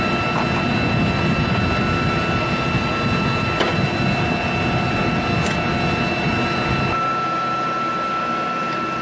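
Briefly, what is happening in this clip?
Steady high whine and rumble of running flight-line aircraft machinery.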